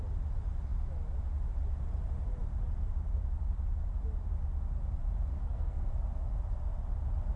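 Steady low rumble of a car heard from inside its cabin: engine and road noise as it rolls along at low speed.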